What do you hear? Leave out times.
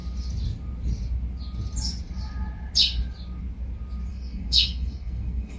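Eurasian tree sparrows chirping: a busy run of short, high chirps.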